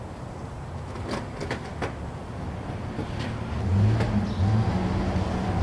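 Skateboard on pavement: a few sharp clacks in the first half, then a louder low rumble of its wheels rolling from about three and a half seconds in.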